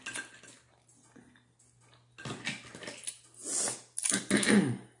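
Close-miked eating of snow crab legs. After a quiet moment, from about two and a half seconds in, there are short bursts of shell cracking and crab meat being pulled and chewed, with a brief hummed voice sound near the end.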